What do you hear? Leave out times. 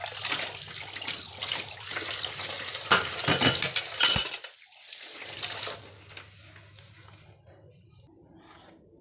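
Tap water running into a steel bowl in a kitchen sink as a hand rinses it, with clinks of metal on metal.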